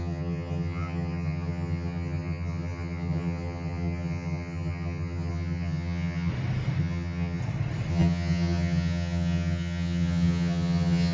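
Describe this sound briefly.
Car engine heard from inside the cabin, running at low speed.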